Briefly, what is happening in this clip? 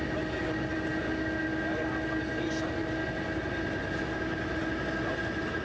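Nohab diesel locomotive heard from its cab while pulling a heavy freight train: the engine runs steadily with several steady whining tones over the rumble of the wheels on the rails.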